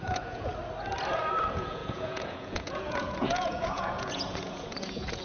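Basketball bouncing on a hardwood gym court, several sharp knocks at uneven intervals, with players' voices.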